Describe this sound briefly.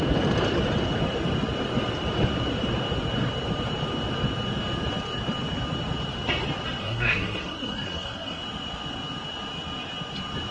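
An R32 subway train, heard from inside the car, runs along the rails with a loud, steady rumble of wheels and running gear.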